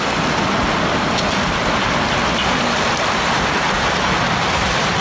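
Steady wind rumbling on a phone microphone outdoors by the sea, an even rushing noise without any clear event.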